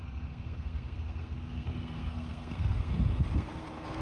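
Losi LXT RC truck running on its XTeam 3650 5400kv brushless motor, over a steady low rumble of wind on the microphone. There are a few knocks about three seconds in.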